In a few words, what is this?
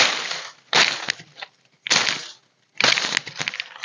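leaves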